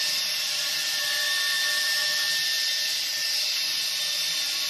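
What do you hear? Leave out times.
Two 3 kW water-cooled spindles of a double-head CNC wood router running at speed while routing carved patterns into MDF panels. The sound is a steady whine of several held tones over a hiss of cutting.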